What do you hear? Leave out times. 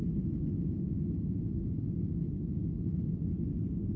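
Steady low rumble of a Boeing airliner's jet engines and rushing air, heard inside the passenger cabin during the climb just after take-off.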